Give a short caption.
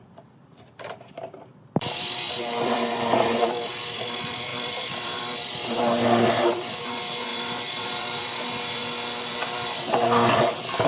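Hollow-chisel mortiser's electric motor running, louder each time the chisel and auger are plunged into the wooden block to cut a square mortise.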